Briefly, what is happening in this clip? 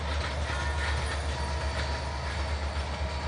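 Two coupled diesel-electric locomotives running under load, with a steady deep engine rumble, as they haul passenger coaches slowly past.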